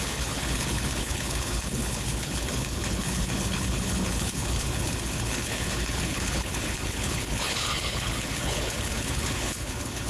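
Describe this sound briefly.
Flux-cored arc welding arc crackling and sizzling steadily without a break as the wire burns in and spatters. One sharper crack stands out late on.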